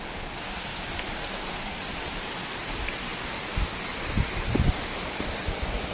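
Steady rushing noise of running water, with a few dull low thumps from about three and a half seconds in.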